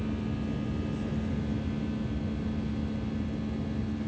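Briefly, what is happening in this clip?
Airbus A319-112's CFM56-5B turbofan engines heard inside the cabin in flight: a loud, steady rumble with a steady low hum and several fainter higher tones over it.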